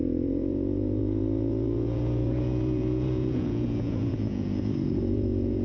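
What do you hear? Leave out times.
Yamaha ATV engine under way, its revs rising and falling again and again as the throttle opens and closes, with occasional short knocks.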